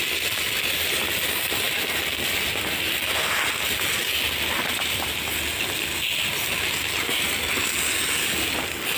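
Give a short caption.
Shashlik meat sizzling in hinged wire grill baskets over glowing charcoal: a steady hiss with scattered small crackles and pops.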